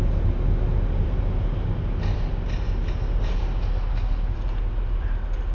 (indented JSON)
{
  "title": "Beermannstr., Berlin, Deutschland - preparation for demolition",
  "date": "2015-03-25 10:40:00",
  "description": "trees, ponds, gardens and allotments have vanished. workers prepare a house for demolition. the space is required by the planned motorway / Autobahn A100.\n(Sony PCM D50, DPA4060)",
  "latitude": "52.49",
  "longitude": "13.46",
  "altitude": "39",
  "timezone": "Europe/Berlin"
}